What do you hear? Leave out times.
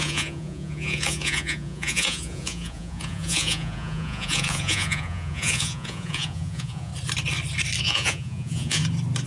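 Small glossy photocards being shuffled from the top of a stack to the back in the hands: scattered soft clicks and brief scrapes of card sliding on card, a few sharper snaps among them, over a low steady hum.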